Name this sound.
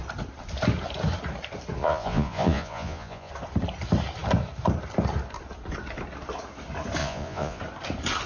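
dogs eating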